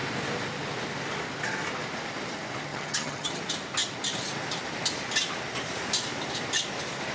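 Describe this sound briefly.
Stir-frying at a street wok.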